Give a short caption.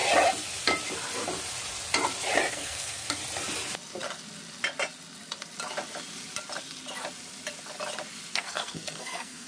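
Onion-tomato masala sizzling in a frying pan as ginger-garlic-green chilli paste goes in.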